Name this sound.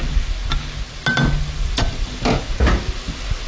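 wok spatula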